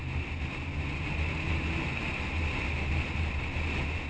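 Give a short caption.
BMW 130i's 3.0-litre inline-six engine revving hard, the revs climbing and falling as the car drifts, heard from a camera on the outside of the car with wind on the microphone.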